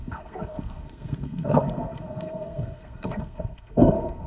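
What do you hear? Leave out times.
Underwater sound picked up through a camera housing: water sloshing and bubbling with many small crackling clicks as a long-handled brush scrubs a yacht's hull below the waterline.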